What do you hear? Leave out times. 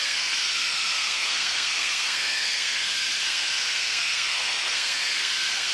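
Small FPV quadcopter's brushless motors (AKK 1407 3400kv on HQProp 3-inch props) whining over a steady hiss, the pitch sliding up and down again and again as the throttle changes.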